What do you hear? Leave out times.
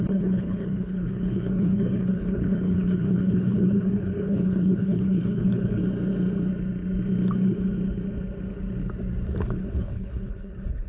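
Muffled sound heard through water by a submerged camera.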